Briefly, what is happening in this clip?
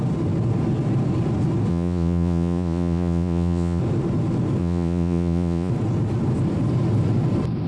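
Steady rumble of cabin noise inside a Boeing 777-300ER in flight, engine and airflow noise heard from a passenger seat.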